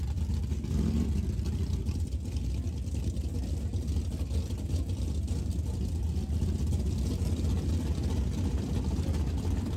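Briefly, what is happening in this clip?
Drag-racing vehicle engines running at a dirt drag strip, a loud steady rumble with no single launch or pass standing out.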